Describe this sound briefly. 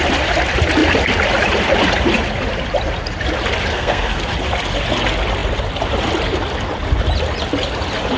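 Fast-flowing river water, high after heavy rain, running and lapping with a steady rush.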